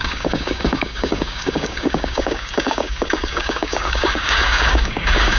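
A horse's hooves striking a packed snow track in a fast, even run of hoofbeats, about five a second, as it pulls a skier. A steady hiss comes in over them near the end.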